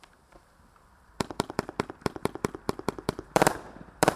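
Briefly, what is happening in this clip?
A 131-shot mixed-tube consumer fireworks cake firing: rapid volleys of shots and bursts, many coming close together.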